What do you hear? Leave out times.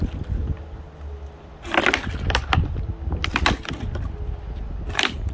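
Toothbrush bristles scrubbing the petrol-wet circuit board of a Gigabyte GTX 780 Ti graphics card, a rapid scratchy rubbing that runs for most of the time.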